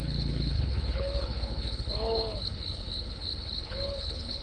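An insect, cricket-like, trills steadily in evenly spaced high pulses, about four a second, over a strong low rumble. A few short, arched calls sound now and then, the clearest about two seconds in.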